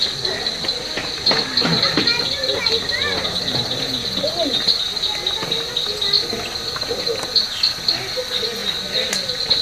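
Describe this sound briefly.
Crickets chirping steadily in a high, pulsing trill.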